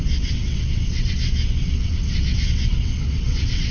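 Crickets chirping in a steady, pulsing night-time chorus, over a constant low hum.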